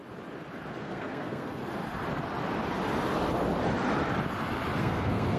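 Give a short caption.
Strong wind blowing across the camera microphone.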